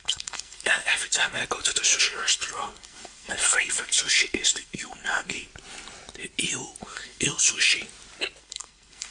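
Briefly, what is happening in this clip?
Close-miked wet chewing and mouth clicks from eating rambutan flesh.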